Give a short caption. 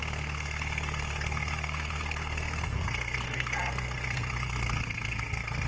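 Oliver Hart-Parr 18-27 tractor engine running hard and steady under load as it pulls a weight-transfer sled.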